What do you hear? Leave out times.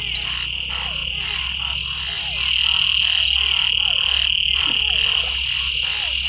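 A frog chorus in a freshly rain-flooded pool.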